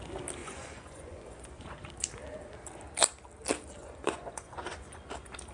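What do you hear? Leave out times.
Close-miked chewing of a mouthful of rice and curry, with irregular crunches and sharp wet mouth clicks.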